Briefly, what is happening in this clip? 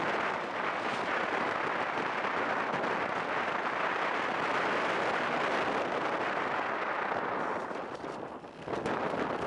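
Wind rushing over the on-board microphone and the wheels of an unpowered downhill cart rumbling and rattling over rough, patched asphalt at speed.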